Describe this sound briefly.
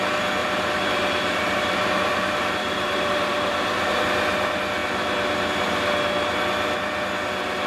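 Bucket truck's engine running with its PTO-driven hydraulic pump whining steadily as the aerial boom is moved.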